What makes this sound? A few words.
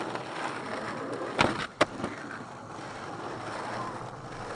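skateboard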